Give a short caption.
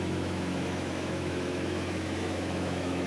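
Pitts biplane's piston engine and propeller, heard from inside the open cockpit, running steadily at low power on the ground.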